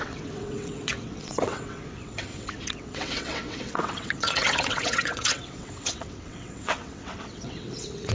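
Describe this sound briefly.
Water splashing and trickling in a large aluminium basin as fresh herbs, tomatoes and green chillies are washed by hand, with scattered sharp knocks of produce and hands against the metal.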